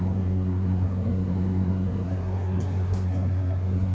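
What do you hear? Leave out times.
Steady, loud low hum inside an OTIS N6C passenger lift car, with faint clicks here and there.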